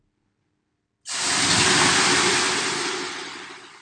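Water thrown onto the hot stones of a sauna stove, hissing into steam: the hiss starts suddenly about a second in and fades away over the next three seconds.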